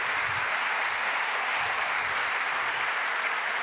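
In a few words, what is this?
audience applause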